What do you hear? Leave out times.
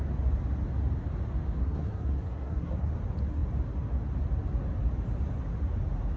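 Steady low rumbling background noise outdoors, heaviest in the bass, with no distinct event in it.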